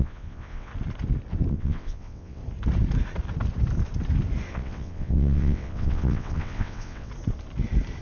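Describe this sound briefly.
Mountain bike ridden fast down a dirt singletrack, picked up by a helmet-mounted camera: tyre rumble over the dirt in uneven surges, with frequent knocks and rattles from the bike over bumps.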